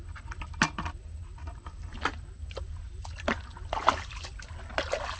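Footsteps squelching and sucking in soft, wet tidal mud, several irregular steps about a second apart, over a steady low rumble.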